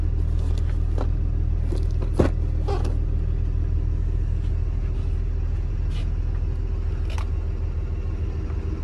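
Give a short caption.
A steady low machine hum, like an idling vehicle engine, runs throughout, with scattered light clicks and taps as boxes and packaged tools are handled.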